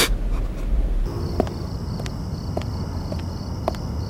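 Crickets chirring steadily and high-pitched, with a regular pulse, starting about a second in, with a few faint scattered clicks. Just before that comes one brief soft noise.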